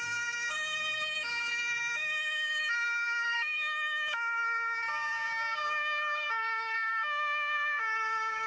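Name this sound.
ambulance siren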